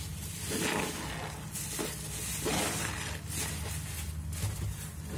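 Thick yellow foam sponges, cut from mattress foam and loaded with soap, squeezed by rubber-gloved hands in a steel sink. Wet squelches and crackling suds come about once a second over a steady low hum.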